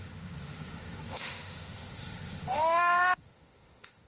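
A driver strikes a golf ball off the tee with a single sharp, high crack about one and a half seconds in. About a second later a high voice calls out a long rising 'oh' that is cut off abruptly.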